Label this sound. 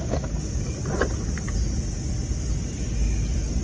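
toy car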